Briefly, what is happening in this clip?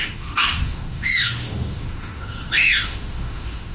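Indian ringneck parakeets giving short, shrill squawks. There are about half a dozen calls, each falling in pitch, spaced irregularly.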